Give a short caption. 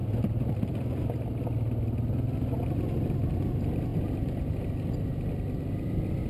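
Honda Transalp's V-twin engine running steadily in a low gear as the motorcycle rides over a rough, stony dirt track, its note rising and falling slightly with the throttle.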